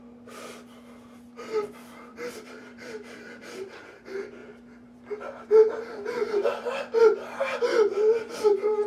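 A man whimpering and gasping in fear. It is faint at first, then grows louder and comes in quick, wavering, high-pitched whimpers from about five seconds in.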